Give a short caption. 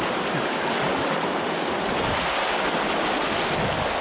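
Rushing river water of Class I–II rapids around a canoe, with paddle strokes splashing.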